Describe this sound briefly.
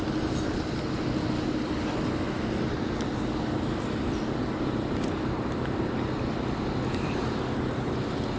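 Boat motor running steadily with a low, even hum, as the boat moves to a new spot.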